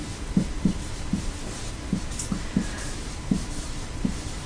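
Dry-erase marker writing on a whiteboard: faint, irregular short squeaks and taps of the pen strokes, a couple a second.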